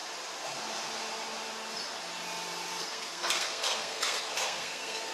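Steady whirring hum of a running plastic injection moulding machine, with several sharp clicks and knocks about halfway through.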